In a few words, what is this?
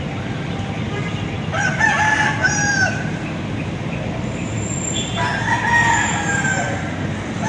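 rooster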